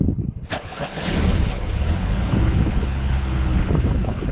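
Mercedes-Benz M103 straight-six with KE-Jetronic fuel injection cranked by the starter for about a second, catching at once and settling into a steady idle. The owner says this engine runs rough and starts hard, and he blames old fuel injectors and worn injector seals.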